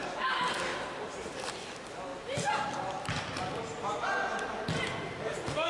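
Voices calling out in a large, echoing hall, with a few dull thuds of a football being kicked, about three of them in the second half.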